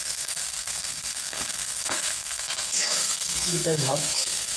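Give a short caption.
Cooked rice frying in hot oil in an iron kadai.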